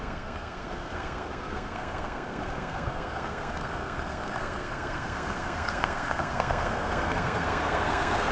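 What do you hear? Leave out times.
Pickup truck driving slowly over a gravel road, its tyres crunching on the gravel over a low engine rumble.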